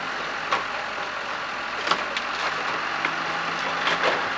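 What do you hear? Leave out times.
Mobile crane's diesel engine running steadily while it lowers a heavy load.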